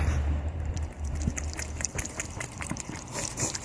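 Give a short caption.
Cat lapping from a thin stream of tap water running into a bathroom sink: quick wet clicks and drips throughout.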